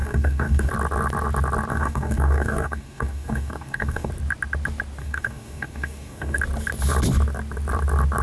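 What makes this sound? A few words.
keyboard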